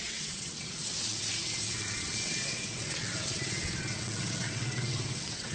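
Water spraying from a garden hose onto a bull's hide and splashing on a wet tiled floor, a steady hiss, over a low steady hum. There is one sharp click about three seconds in.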